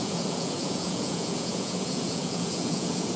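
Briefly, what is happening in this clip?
Outdoor city ambience: a steady low hum of distant traffic.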